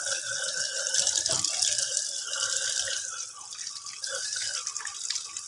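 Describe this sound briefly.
Tap water running steadily into a stainless steel kitchen sink, splashing over whole fish being rinsed and handled by hand.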